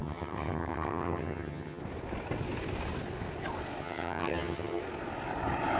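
Wind rushing over the microphone and road noise from a bicycle ridden along a street. Motor traffic passes, swelling briefly about four seconds in and again near the end.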